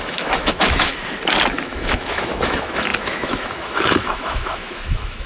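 Footsteps on a beach of loose rounded pebbles and cobbles: irregular crunches and clacks of stones shifting underfoot.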